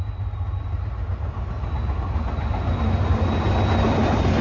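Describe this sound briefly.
A Euronight passenger train, sleeper coaches and an electric locomotive, passing through the station without stopping.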